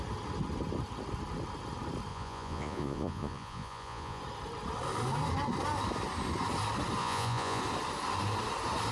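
Diesel engines of a heavily loaded truck stuck in soil and of a backhoe loader pushing it, running steadily and then revving harder and louder from about halfway through.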